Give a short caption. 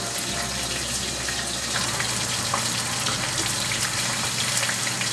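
Beaten egg with chopped scallions frying in a small nonstick pan, a steady sizzling hiss. A few sharp clicks of a silicone spatula against the pan stand out above it.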